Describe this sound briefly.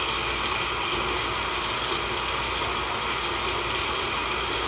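Water running steadily from a tap into a sink, an unbroken hiss and splash.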